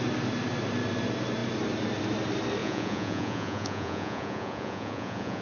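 Steady low hum of a motor running, with faint even low tones in it, and one faint click about three and a half seconds in.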